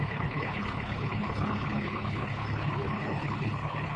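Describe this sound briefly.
JCB 3DX backhoe loader's diesel engine running steadily under load while the front loader bucket works a pile of mud.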